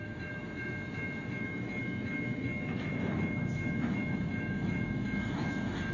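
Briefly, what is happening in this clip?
Intermodal freight wagons rolling past close by, their wheels clattering and rumbling over the rails. A steady high-pitched ringing tone sits over the rumble.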